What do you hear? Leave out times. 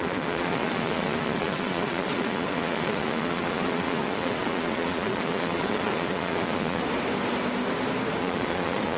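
Cummins ISL9 inline-six diesel and Allison B400R automatic transmission of a Gillig Low Floor bus, heard from inside the passenger cabin, running steadily under way with road noise.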